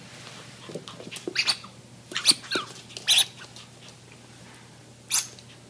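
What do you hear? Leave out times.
Orange rubber squeak toy squeaking in a string of short, sharp squeaks as an American Eskimo puppy bites and pounces on it.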